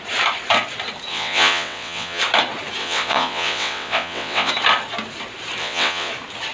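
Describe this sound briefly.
Hand kneading soft, oiled methi paratha dough in a stainless steel bowl.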